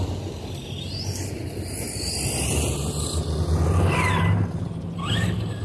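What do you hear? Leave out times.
Arrma Typhon Mega electric RC buggy running on a 3S LiPo across asphalt: motor whine and tyre hiss swelling and fading as it drives around.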